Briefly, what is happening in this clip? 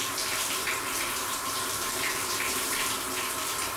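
A shower running steadily.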